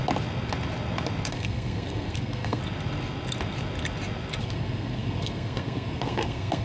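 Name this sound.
cutlery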